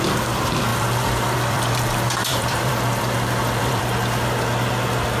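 Browned ground beef and its grease pouring from a hot skillet into a plastic colander in a stainless steel sink, over a steady low hum. A brief knock comes about two seconds in.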